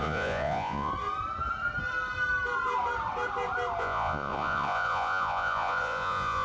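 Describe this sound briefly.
Several novelty siren horns on rally cars sounding at once, overlapping slow rising-and-falling wails and fast warbling yelps over a low engine rumble.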